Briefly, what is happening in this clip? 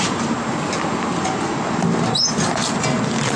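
Light scattered clicks and rustles of handling at a street mailbox.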